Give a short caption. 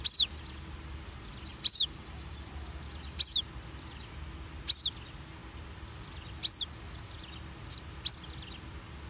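White-breasted waterhen chicks peeping.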